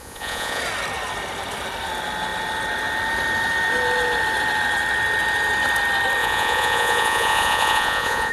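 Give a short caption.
Battery-powered caulking gun's motor whining steadily as it pushes out a bead of polyurethane windscreen adhesive.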